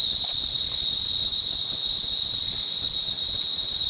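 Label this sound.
insects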